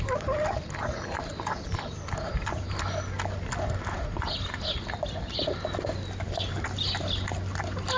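A chocolate Labrador chewing, a steady run of small clicks and crunches. A hen gives a short call about seven and a half seconds in.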